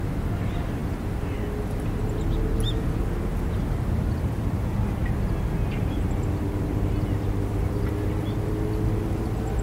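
Riverside morning ambience: a steady low rumble with faint, scattered bird chirps. A faint drawn-out hum rises slowly in pitch through the second half.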